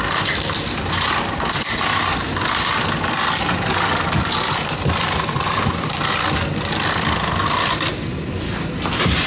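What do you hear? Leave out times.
Irregular clicking and rattling of a plastic cat toy and small paws on a tile floor as kittens and a puppy bat at it and tussle, with a couple of sharper knocks.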